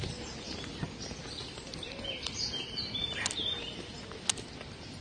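Outdoor park ambience: a steady low rumble with a few sharp clicks, and small birds chirping briefly in the middle.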